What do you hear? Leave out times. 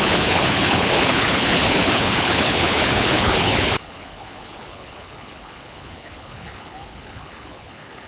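Waterfall plunging into a narrow rock gorge: a loud, steady rush of falling water.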